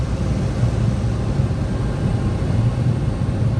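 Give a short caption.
Cessna 208 Caravan's single turboprop engine and propeller droning steadily, heard from inside the cockpit, with a constant low hum and a thin steady whine over it.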